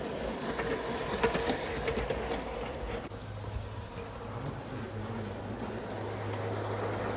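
Bachmann large-scale James model train running on the track: the electric motor and gears hum steadily as the wheels roll along the rails, with a few light clicks. A deeper steady hum sets in about three seconds in.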